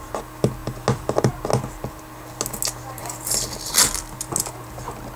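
Hands opening a cardboard phone box and its wrapping: scattered small clicks and scrapes, with a hiss rising into one sharp, louder crack about three and a half seconds in.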